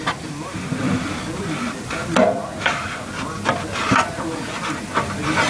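Hand handling the metal case of a WW2 T-19/ARC-5 aircraft transmitter: scattered clicks and taps, the loudest a sharp click about two and a half seconds in, with light rubbing between.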